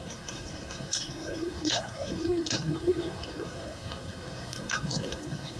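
A person eating with their hands and chewing with an open mouth: sharp, wet lip smacks and mouth clicks, about six of them roughly a second apart, between quiet pauses.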